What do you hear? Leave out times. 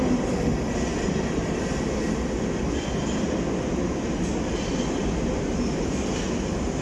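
A London Underground 1973 Stock tube train runs in along the platform. Its wheels and motors make a dense, steady rumble that slowly fades as it brakes.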